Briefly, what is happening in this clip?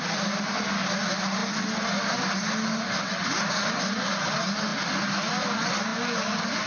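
Many motocross bikes' engines running together in a dense, steady mass of sound, their overlapping notes wavering up and down in pitch.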